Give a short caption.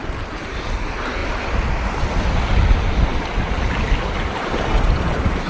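Wind buffeting the microphone over the wash of sea waves against rocks.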